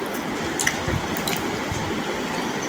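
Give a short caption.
A person chewing a mouthful of food, faint, with scattered soft wet mouth clicks over a low steady hiss.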